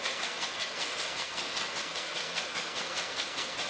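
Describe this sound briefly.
1932 Pythagoras-Drott hot bulb engine running steadily on diesel with a loud, fast, even beat and mechanical clatter, without its generator load.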